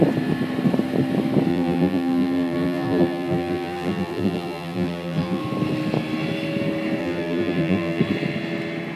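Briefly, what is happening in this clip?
Motorboat engine of a Vigilant 18 aluminium workboat running at speed, a steady drone with slowly drifting pitch, over wind buffeting on the microphone and water noise.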